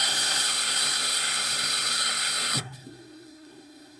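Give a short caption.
Metal lathe running steadily while turning a bicycle sprocket down to width, a whine made of many steady tones.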